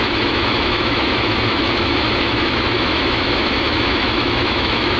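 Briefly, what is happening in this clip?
Steady, unchanging hiss and hum of line noise on a telephone conference-call recording, with nothing else heard. It is the sign of a fault in the recording's sound quality, whose cause the uploader does not know.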